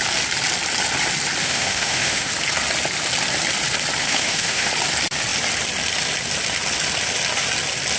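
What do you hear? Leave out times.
Steady rush of running water.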